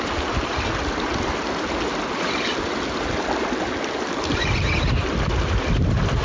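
Shallow river water running over stones, a steady rush. Low rumbling bumps join in over the last couple of seconds.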